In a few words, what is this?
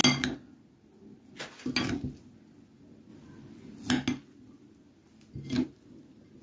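spoon and bowl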